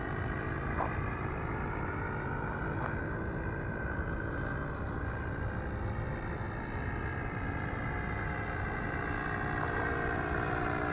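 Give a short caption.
Propeller engine of a Cub aeroplane droning steadily as it flies past, with a slow sweeping, phasing change in tone.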